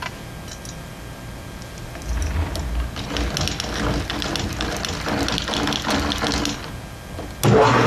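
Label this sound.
lathe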